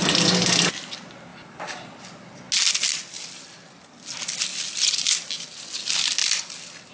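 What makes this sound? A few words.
water tap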